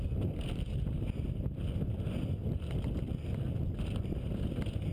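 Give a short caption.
A downhill mountain bike descending fast over rough dirt and rock: steady wind rush over the helmet-camera microphone, with tyre noise on loose ground and frequent clattering knocks from the bike.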